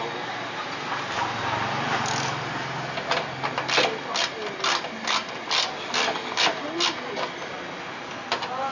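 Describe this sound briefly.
Indistinct voices in the room.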